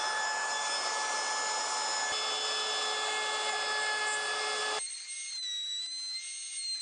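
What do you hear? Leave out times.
Trim router with a 1/8-inch bit running with a steady high whine as it cuts narrow slots in the hardwood apron.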